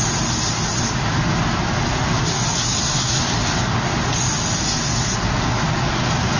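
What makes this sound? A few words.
spray gun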